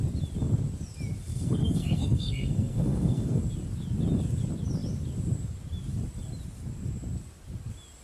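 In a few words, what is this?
outdoor ambience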